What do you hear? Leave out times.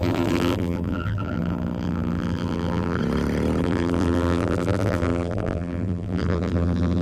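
Motorcycle engines revving hard over and over during street burnouts.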